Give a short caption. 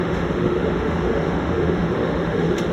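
Steady low hiss and hum of room tone.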